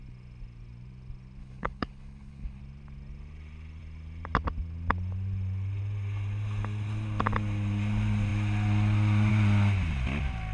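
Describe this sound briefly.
Polaris RZR side-by-side engine pulling through the river and up the bank.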